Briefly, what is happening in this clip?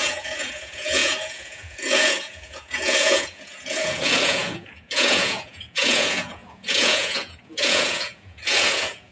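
Hand chain hoist (chain block) being hauled.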